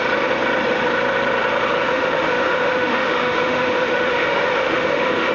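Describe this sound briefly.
Borewell drilling rig running steadily while it drills: a constant, even engine drone with steady whining tones and no change in speed.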